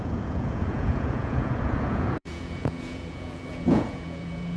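Outdoor street ambience: a steady, noisy rumble of traffic that cuts off abruptly about two and a half seconds in. Then a quieter room tone follows, with a steady hum and two short knocks.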